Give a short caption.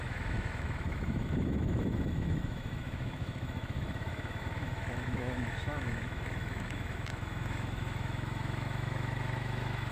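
Motorcycle engine running at a steady cruising pace, heard from the rider's seat.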